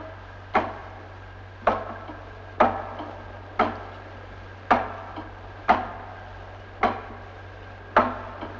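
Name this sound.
knocking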